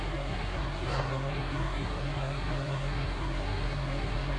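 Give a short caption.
Tractor engine running at a steady idle, just started, driving the hydraulics that raise the round baler's tailgate. A few faint clicks and knocks sound over the engine.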